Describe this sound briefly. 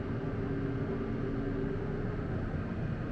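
Mexico City Metro Line 9 train, a rubber-tyred train, running at a station platform: a steady rumble with a few held tones that grows louder.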